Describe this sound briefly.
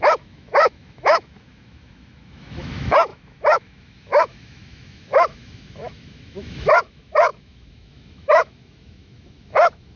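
Belgian Malinois barking hard and repeatedly.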